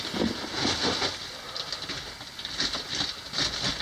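Footsteps crunching and scuffing over loose rock rubble, with small stones knocking against each other at irregular moments. The strongest steps come in the first second or so, then lighter scrapes.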